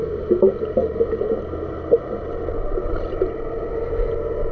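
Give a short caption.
Steady machine hum with several held tones, heard underwater through the water with a churning background.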